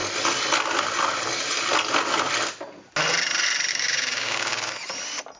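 Cordless drill running, its bit reaming out a hole in a metal compartment-door frame to make it bigger. The drill stops briefly about two and a half seconds in, starts again, then winds down near the end, followed by a single sharp click.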